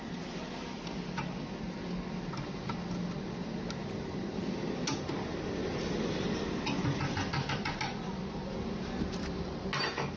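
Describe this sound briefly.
Metal clinks and clicks of pliers and small steel parts being fitted onto the shaft of an electric water-pump motor.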